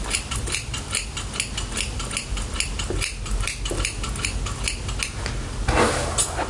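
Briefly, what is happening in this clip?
Scissors snipping through wet hair in runs of sharp, quick snips.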